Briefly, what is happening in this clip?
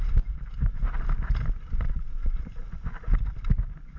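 Mountain bike riding fast down a rough dirt trail: wind buffeting the camera microphone as a heavy low rumble, with a steady stream of rattles and knocks from the bike over roots and rocks.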